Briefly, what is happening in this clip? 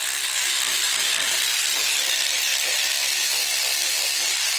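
Small electric scrub brush running steadily, its spinning head scrubbing cleaning paste against a painted radiator.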